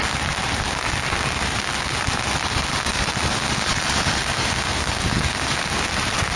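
Rain falling: a steady hiss with many small, sharp, irregular drop ticks.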